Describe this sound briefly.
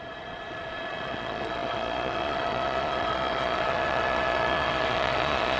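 Helicopter cabin noise in flight: a steady low rotor drone with a high turbine whine on top.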